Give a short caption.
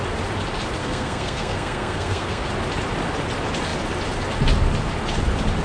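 Steady rain falling.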